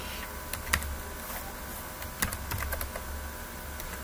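Computer keyboard keys clicking as a word is typed: a handful of separate keystrokes, irregularly spaced, over a low steady hum.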